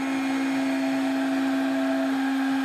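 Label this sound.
CNC router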